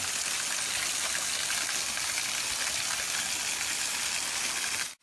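Steady hiss of a small waterfall pouring down a rock face and splashing onto the stones below. The sound breaks off for an instant near the end.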